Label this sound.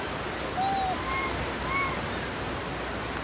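animal calls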